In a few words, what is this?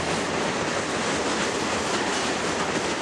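freight train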